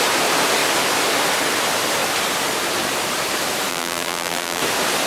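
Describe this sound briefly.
Steady rushing of open sea and wind along the side of a cruise ship under way, an even hiss with no pauses.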